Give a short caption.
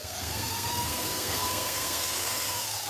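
Handheld electric paint sprayer spraying paint onto cabinets.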